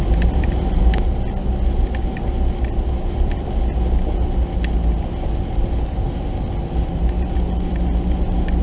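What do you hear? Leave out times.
Vehicle driving slowly on a gravel road: a steady low engine and road rumble, with scattered small ticks of gravel under the tyres.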